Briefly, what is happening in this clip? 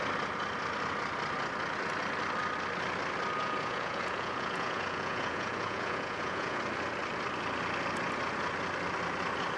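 2000 Kenworth W900 semi truck's diesel engine idling steadily.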